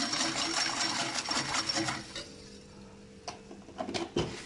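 Wire whisk beating a thin milk mixture in a glass bowl, rapid steady clinking of the wires against the glass that stops about halfway through. A few single clinks and a knock follow near the end.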